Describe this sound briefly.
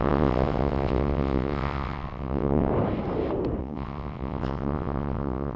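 Wind rushing over the microphone of a pole-held action camera in flight under a tandem paraglider, loud and swelling and easing in gusts.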